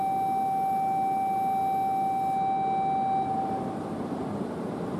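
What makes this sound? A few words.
bullet train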